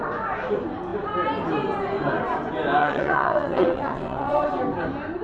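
Several people talking at once: overlapping conversation and chatter.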